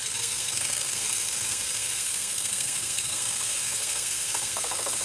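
DeWalt cordless drill running steadily, spinning a potato on its bit while a hand peeler scrapes the skin off, with a steady hiss. A brief burst of rapid ticking comes near the end.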